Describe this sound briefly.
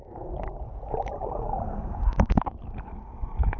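Muffled underwater sound picked up by a submerged GoPro action camera in its waterproof housing: a dull low rumble and sloshing of shallow surf water, with a few sharp clicks and knocks.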